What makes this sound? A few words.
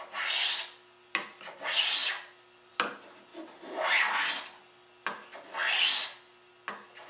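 hand plane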